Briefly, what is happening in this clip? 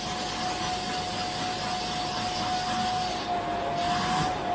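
Vacuum cleaner running steadily, a constant rushing noise with a single high whine held across it, as the hose nozzle sucks at a cat's tail.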